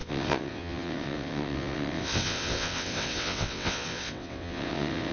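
MIG (wire-feed) welder crackling as it lays a weld on a steel go-kart frame: a short burst ending just after the start, then a second, longer run of about two seconds from roughly two seconds in.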